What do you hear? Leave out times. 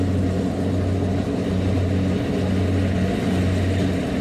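Kubota DC-70 combine harvester running while harvesting rice.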